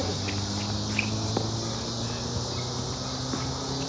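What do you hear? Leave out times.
Tennis serve.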